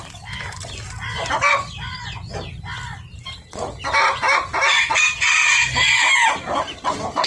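Chickens clucking and calling, with a louder run of calls from about three and a half to six seconds in.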